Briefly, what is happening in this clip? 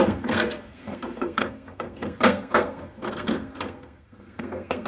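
Screwdriver turning a band clamp on a metal dryer vent duct: irregular metal clicks, scrapes and rattles.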